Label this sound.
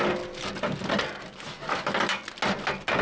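aluminum foil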